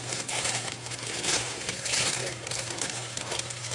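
Dry leaf litter crackling and rustling under a wandering garter snake as it crawls over it, in a run of short crackles with louder rustles about a second and a half and two seconds in.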